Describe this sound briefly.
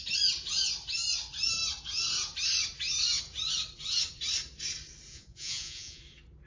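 Live feeder rabbit screaming in distress while it is constricted in the coils of a platinum motley reticulated python.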